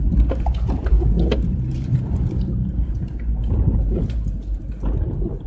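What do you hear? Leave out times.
Mitsubishi Delica L400 van heard from inside the cab on a rough track: a low engine rumble with frequent knocks and rattles from the bumps.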